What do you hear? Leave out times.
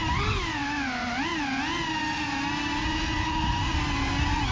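GEPRC cinewhoop FPV quadcopter's motors and ducted propellers buzzing in flight, the pitch rising and falling over and over as the throttle changes. Heard up close from the camera riding on the drone.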